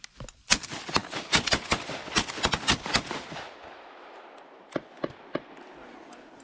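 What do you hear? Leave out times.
A drawn-out duck call.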